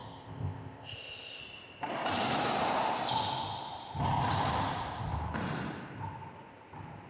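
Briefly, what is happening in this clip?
Racquetball rally.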